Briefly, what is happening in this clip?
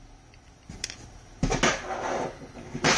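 Hands handling a small metal-cased fiber-optic receiver and the green plastic SC/APC connectors of a patch cord, with dust caps coming off: scattered clicks and knocks.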